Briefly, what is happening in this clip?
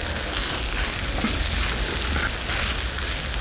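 Food sizzling on a cast-iron cauldron-lid griddle, a steady frying hiss with scattered sharp clicks.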